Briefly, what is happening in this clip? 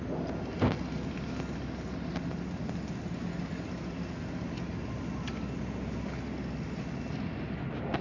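Steady outdoor city hum of distant traffic.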